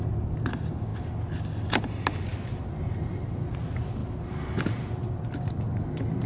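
Victorinox Hiker pocketknife cutting an apple on a thin plastic cutting board: a handful of short, scattered clicks and taps as the blade goes through the fruit onto the board, over a steady low background rumble.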